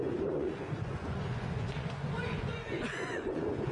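Wind buffeting the microphone over the chatter of an outdoor crowd, with a short, voice-like shout a little after two seconds in and a brief sharp sound near three seconds in.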